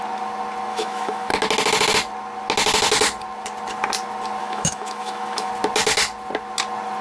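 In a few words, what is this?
mechanical clatter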